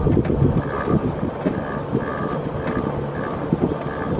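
Wind buffeting the microphone over the low rumble of a slow-moving vehicle, with a faint high tone that comes and goes.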